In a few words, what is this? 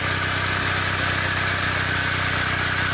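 car engine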